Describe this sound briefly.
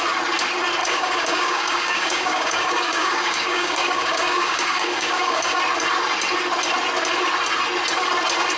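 KitchenAid commercial 8-quart stand mixer switched on at low speed, its motor humming steadily as the dough hook kneads sourdough bread dough.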